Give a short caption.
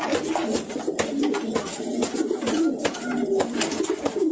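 Pigeons cooing continuously, with many sharp clicks and taps over the cooing.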